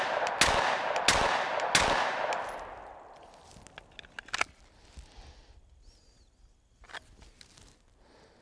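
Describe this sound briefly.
Shadow Systems MR920 9mm pistol firing.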